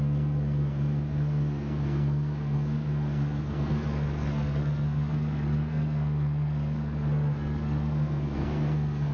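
Jet ski (personal watercraft) engine running at a steady pitch while cruising, with a hiss of water and wind under it.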